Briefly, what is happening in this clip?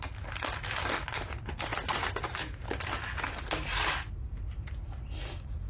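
Plastic trading-card cello pack wrapper being torn open and crinkled by hand.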